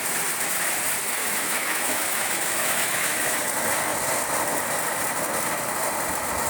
Sound effects > Other
Heavy Rain on Tinroof
This sound was recorded from Oppo F15
rain, raindrops, roof